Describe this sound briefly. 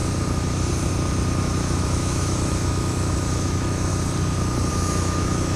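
Steady engine and cabin hum of a vehicle heard from inside.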